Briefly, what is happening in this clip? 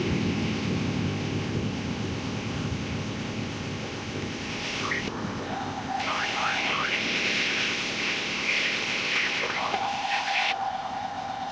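Canal cruiser's engine running with a low hum over churning water and hiss.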